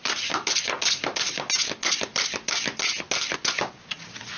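Tarot cards being shuffled by hand: a quick run of papery card slaps and flicks, about six a second, that stops a little before the end, followed by one last snap.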